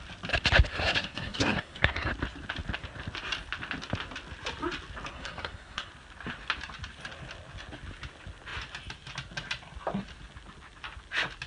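A small dog's claws clicking and pattering faintly on a hard floor as it moves about, in light, irregular taps.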